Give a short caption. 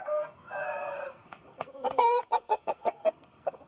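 Young roosters clucking in quick runs of short clucks, with crowing among them.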